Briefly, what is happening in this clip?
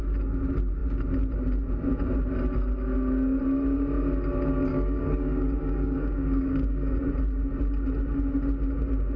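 Mitsubishi Lancer Evolution X race car's turbocharged four-cylinder engine heard from inside the cabin, running steadily at low revs as the car rolls slowly in off the track.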